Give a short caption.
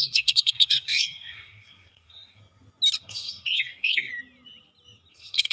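Oriental magpie-robin singing.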